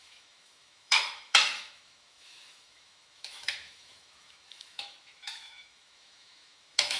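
Metal serving spoon knocking and scraping against a metal cooking pot while rice is stirred and scooped out. About half a dozen sharp, irregularly spaced clanks with short ringing tails, the loudest pair about a second in.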